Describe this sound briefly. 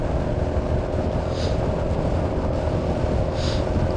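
Honda Forza 350 scooter's single-cylinder engine running at a steady cruise under a low wind rumble on the microphone.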